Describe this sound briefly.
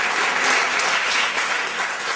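Audience applauding.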